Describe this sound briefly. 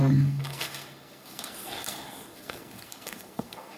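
A loud thump at the wooden pulpit close to the microphone.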